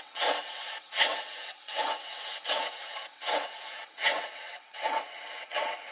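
Sound decoder of a Roco HO-scale DB class 038 model steam locomotive playing slow, regular steam exhaust chuffs through its small speaker, about four every three seconds, with a softer hiss between them.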